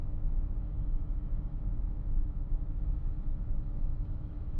place revisited, no visitiors or service today, but an air conditioner or a similar device is humming. room tone and ambience, seems the wind outside moves things inside, not sure
(SD702, MKH8020 AB60)
12 September, 14:25